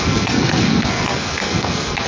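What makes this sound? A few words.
horse hooves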